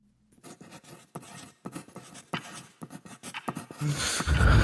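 Pen scratching on paper in faint, irregular strokes. About four seconds in, a much louder breathy sound begins.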